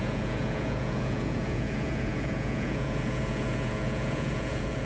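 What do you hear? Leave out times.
Steady drone of a Claas combine harvester's diesel engine working in a millet field.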